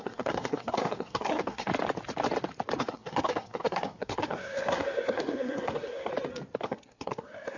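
Many horses' hooves clip-clopping on the street in an uneven stream of hoofbeats. About halfway through, two long held calls of about two seconds each sound over the hooves, the first starting with a short upward slide.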